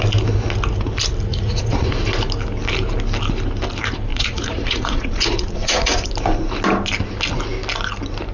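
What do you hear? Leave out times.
Close-miked chewing of mutton curry and rice, a steady run of short wet clicks, with squishing as fingers mix the oily curry into the rice on the plate.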